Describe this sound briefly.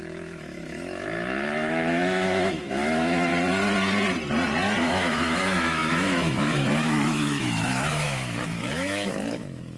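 250cc four-stroke single-cylinder motocross bike engine revving hard, its pitch climbing and dropping again and again as the rider works the throttle and shifts through the sand.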